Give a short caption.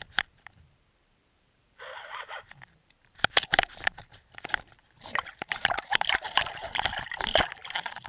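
Underwater camera housing on a fishing line, jerked about in the water as a pike fights on the lure: clusters of sharp knocks, clicks and rattles with sloshing water.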